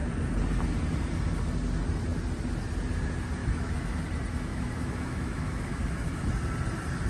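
Vehicle engine idling steadily: a low, even rumble with a faint steady hum.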